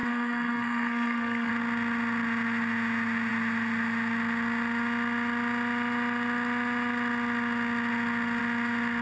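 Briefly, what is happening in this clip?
Nitro two-stroke glow engine and rotors of an Align T-Rex 700N radio-controlled helicopter in flight, a loud, steady high buzz heard from a camera mounted on the helicopter.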